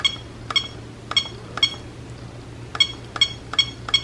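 A SimpliSafe second-generation alarm keypad beeping as its buttons are pressed to scroll through the sensor-name list. There are about eight short, high-pitched beeps at uneven spacing, one per press.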